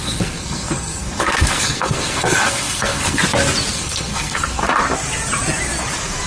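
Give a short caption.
Hands squeezing and kneading wet minced meat in an enamel bowl, with irregular squelches, soft clicks and a few dull knocks against the bowl.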